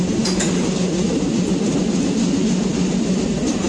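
Suburban electric train carriage running along the rails, heard from inside: a steady rumble.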